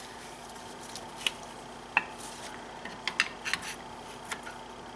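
Scattered light metallic clicks and scrapes from a screwdriver and the spring-steel brake caliper spring clip against the caliper as the clip is levered into place under tension, with a cluster of clicks about three and a half seconds in.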